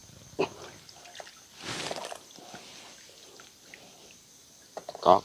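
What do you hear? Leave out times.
Water sloshing and splashing in a few short, irregular bursts as a bag fish net is hauled up out of the river over the side of a wooden boat, over a faint steady high chirr of night insects.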